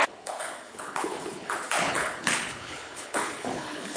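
Table tennis rally: the celluloid ball clicking off bats and the table at about two hits a second, each hit echoing.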